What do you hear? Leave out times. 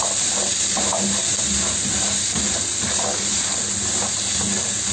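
Chicken and chopped carrots and capsicum sizzling in a non-stick frying pan while being stirred with a spatula.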